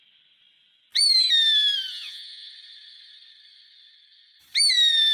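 Two loud, clear whistled calls of a hawk, each starting sharply and sliding down in pitch. The first comes about a second in and lasts about a second; the second, slightly shorter, comes near the end. Each leaves a long echo-like tail.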